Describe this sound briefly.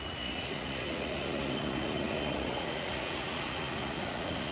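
A Boeing 737-300's CFM56-3 turbofans spool up to takeoff thrust.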